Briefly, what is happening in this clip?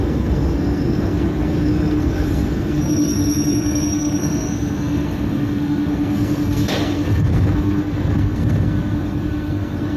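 Athens Metro train coming to a stop at the platform.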